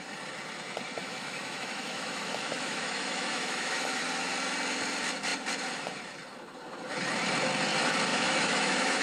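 Downloadable RC crawler-truck engine sound sample ('Crawler B') played back through a laptop's speakers: the engine runs steadily, dips briefly, then revs up louder for a few seconds about seven seconds in.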